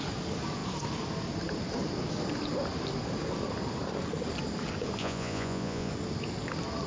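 Outdoor ambience of insects droning steadily at a high pitch, with scattered faint clicks.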